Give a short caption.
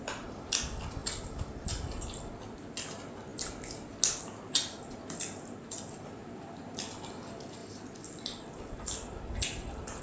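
Close-miked wet chewing and lip smacking: irregular mouth clicks and squishes as a person eats fried rice and chili chicken by hand.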